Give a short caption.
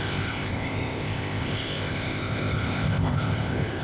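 Electric hair clippers running with a steady buzz as they cut hair, worked over a comb.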